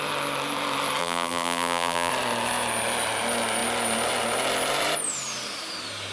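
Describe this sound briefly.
Pro Stock semi truck diesel engine under full load pulling a weight-transfer sled.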